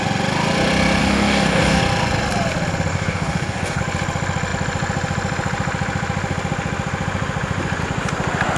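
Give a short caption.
Motor vehicle engine running while driving.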